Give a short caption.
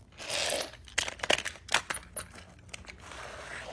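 Plastic Hot Wheels track pieces and toy cars being handled on a wooden surface: a run of sharp clicks and knocks.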